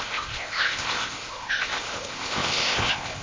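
Crested black macaques giving harsh, noisy cries in a string of short bursts, the loudest about two and a half seconds in. These are alarm and distress calls as a young macaque struggles in a snare.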